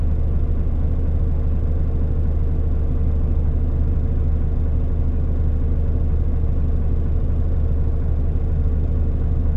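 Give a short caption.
Cabin sound of a Mitsubishi Fuso New Aerostar PJ-MP37JK city bus: its diesel engine and running gear going steadily with a deep low drone.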